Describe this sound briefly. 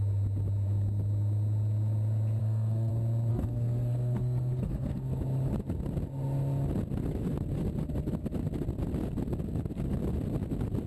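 1997 Mazda Miata's 1.8-litre four-cylinder engine pulling hard on track, heard from inside the open-top cabin under heavy wind rush.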